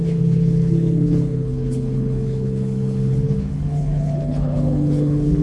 Organ in the Gedächtniskirche
Organ of the new Kaiser-Wilhelm-Gedächtniskirche with construction workers working on the old part of the Kaiser-Wilhelm-Gedächtniskirche in the background.